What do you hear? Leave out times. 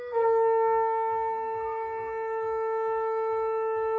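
Conch shell (shankha) blown in long, loud, steady blasts.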